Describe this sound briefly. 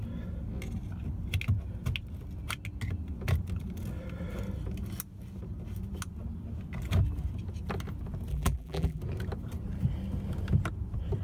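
Scattered plastic clicks, taps and rattles as a car's master power window switch is pried out of its plastic door bezel with a screwdriver and handled, its locking tabs and housing knocking. A steady low hum runs underneath.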